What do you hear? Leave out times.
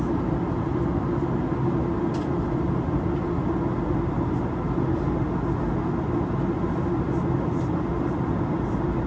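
Steady cabin drone of a Boeing 737-800 in flight, with its CFM56 engines and the airflow over the fuselage: a deep, even rumble with no changes, heard during the descent.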